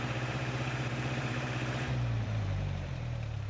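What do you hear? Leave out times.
Tractor engine running steadily while towing a trailer over rough ground, with a few short knocks and rattles.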